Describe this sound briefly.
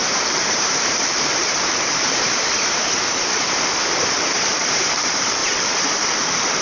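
Turbulent white water rushing over concrete sills and blocks in a walled concrete channel, a loud, steady rushing with no let-up.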